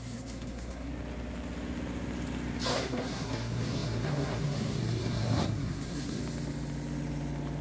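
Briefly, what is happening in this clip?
Diesel engines of a công nông three-wheeled farm truck and a clamshell-grab excavator running steadily.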